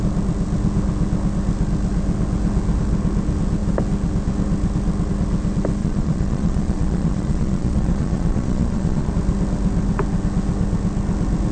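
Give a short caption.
A steady low hum with a few faint clicks.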